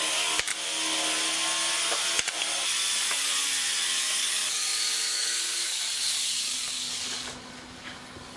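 Nail gun firing twice into a pine joint, two sharp shots about a second and a half apart, over a steady mechanical hum that fades near the end.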